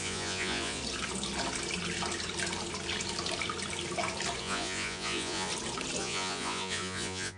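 Tap water running steadily over an apple rubbed by hand and splashing into a stainless steel bowl in the sink. It cuts off just before the end.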